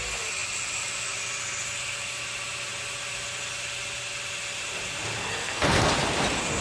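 Angle grinder with a cutoff wheel running steadily as it cuts a carbon-fibre sheet. About five and a half seconds in there is a sudden loud burst, the loudest thing here, which fades over about a second.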